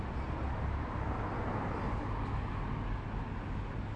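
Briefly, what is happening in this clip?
City street traffic.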